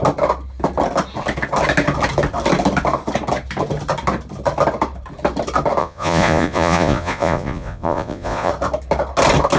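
Rapid clatter of plastic sport-stacking cups as two stackers race through a cycle side by side, cups clicking down onto the wooden table and nesting into one another. Louder rushes of sliding cups come about six seconds in and again near the end.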